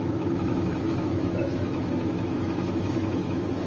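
A steady low mechanical hum, with a faint sizzle from onion masala frying in oil in a kadai.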